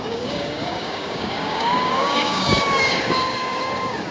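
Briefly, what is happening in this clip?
Traxxas Spartan RC speedboat at speed.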